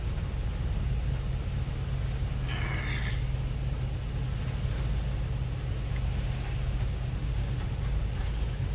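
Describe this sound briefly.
Loaded truck's diesel engine and tyre noise heard from inside the cab while cruising on a highway, a steady low drone.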